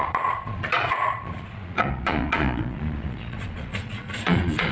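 Green bamboo pole being split with a machete: irregular sharp knocks and cracking as the blade is worked down into the pole.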